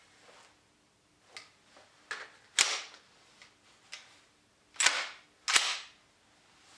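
A few light clicks as the magazine is seated in a WE MSK gas blowback airsoft rifle, then three loud sharp metallic cracks of the rifle's action cycling. The second and third cracks come less than a second apart.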